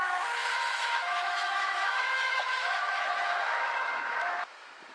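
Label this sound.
siren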